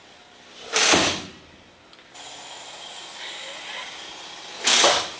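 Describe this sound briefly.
Bus side windows being pushed shut from outside.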